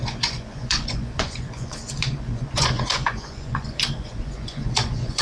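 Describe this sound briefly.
Irregular small clicks and ticks of a screwdriver turning out the corner screws of a CPU cooler on a motherboard, with metal and plastic parts knocking lightly, over a faint steady low hum.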